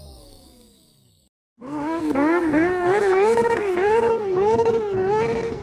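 Motorcycle engine, its pitch falling as it fades away. After a short break the engine is revved up and down about twice a second, then its pitch drops and it dies away near the end.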